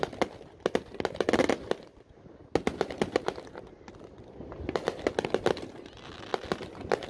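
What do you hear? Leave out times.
Many consumer fireworks going off at once: rapid runs of sharp pops and crackles, coming in dense clusters with short lulls between.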